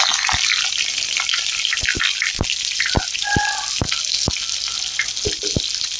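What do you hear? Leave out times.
Stuffed brinjals frying in hot oil in an iron kadai: a steady sizzle with scattered sharp pops and crackles.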